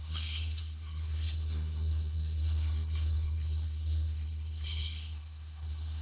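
A few faint clicks and scrapes of stones and dirt being picked at by hand in a rock face, over a steady low rumble and a faint steady high insect drone.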